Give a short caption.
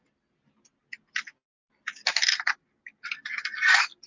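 Wooden graphite pencils clicking and rattling against a LYRA Art Design metal pencil tin and the wooden desk as they are picked out and set down.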